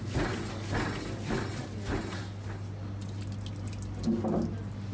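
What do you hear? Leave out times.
Gloved hands kneading a large batch of çiğ köfte mixture in a steel bowl: irregular wet squelching and slapping strokes over a steady low hum.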